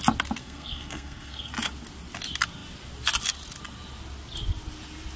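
Scattered short clicks and scrapes of a pizza peel knocking against the firebrick oven floor as a pizza stuck to it is jiggled off. A few faint bird chirps in between.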